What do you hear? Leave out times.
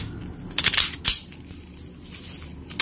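Sharp clicks of Glock 19X pistol parts being handled and fitted together.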